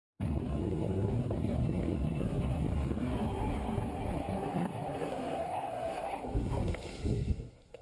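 Steady road and wind rumble from a moving vehicle, heard through a dashcam microphone. It starts abruptly about half a second in and breaks into uneven knocks near the end.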